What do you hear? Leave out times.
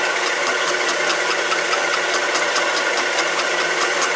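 Milling machine running a face mill across an intake manifold flange: a steady machine whine with a fast, even chatter of the cutter biting the metal.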